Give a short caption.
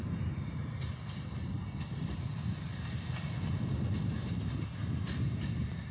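Comeng motorised rail trolley running along the track with a steady engine rumble. Its wheels click over the rail joints, the clicks growing louder and more frequent as it draws near.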